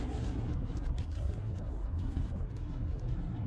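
Steady road noise inside a pickup truck's cab at highway speed: a low drone with tyre and wind hiss, even throughout.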